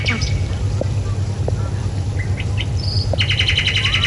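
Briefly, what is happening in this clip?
Birds singing.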